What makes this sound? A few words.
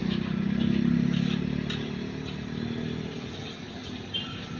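motorcycle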